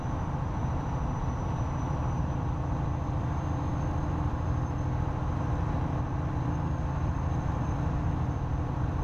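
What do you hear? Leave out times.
Semi truck's diesel engine and road noise heard from inside the cab while driving, a steady drone with a faint high whine that slowly rises and falls.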